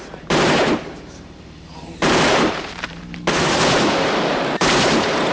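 Bursts of very loud, distorted gunfire, five in all, each half a second to a second long and tailing off before the next.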